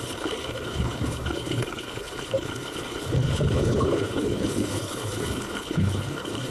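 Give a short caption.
Muffled underwater water noise picked up by a submerged camera.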